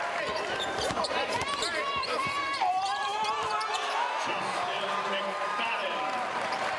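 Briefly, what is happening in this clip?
Live basketball game sound: a basketball dribbled and bouncing on a hardwood court, with short squeaks from sneakers and a crowd's voices and shouts.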